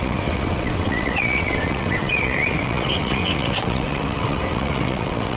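A few short, high bird chirps near the middle, over a steady low background rumble; a single sharp click comes about three and a half seconds in.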